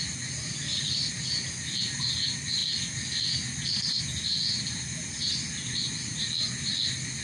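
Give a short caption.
Night insects.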